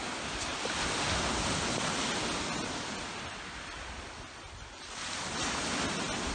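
Small lake waves washing onto a pebble beach, the surf swelling, easing off about four seconds in, then building again, with wind rumbling on the microphone.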